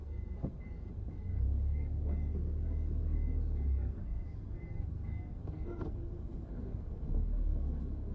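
Low rumble of a car's engine and road noise inside the cabin, with a regular series of short high-pitched beeps, about two a second, for the first six seconds, and a sharp click around six seconds in.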